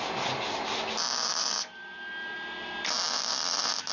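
Electric arc welding on steel exhaust tubing: the arc's hiss and crackle, loudest in two bursts, a short one a little over a second in and a longer one at about three seconds.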